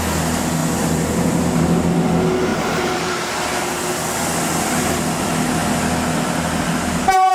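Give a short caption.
Trains at a station platform: the steady drone and rumble of a GWR Class 166 diesel multiple unit and passing train noise.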